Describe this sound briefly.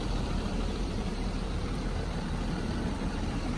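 Snap-on tool truck (a step van) engine idling steadily.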